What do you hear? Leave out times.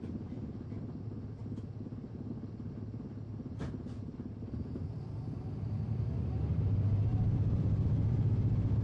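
Caterpillar C13 diesel engine of a NABI 40-SFW transit bus, heard from the rear seats inside the bus.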